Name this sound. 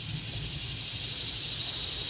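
insects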